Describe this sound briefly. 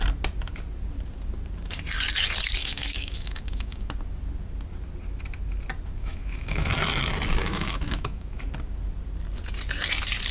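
Orange masking tape being peeled off the edges of watercolour paper in about six separate pulls.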